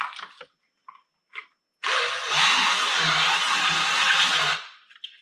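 Cordless drill spinning a step bit through a plastic snowmobile accessory panel, widening a pilot hole to one inch. A few light handling clicks come first; the drill starts about two seconds in, runs steadily for about three seconds and winds down near the end.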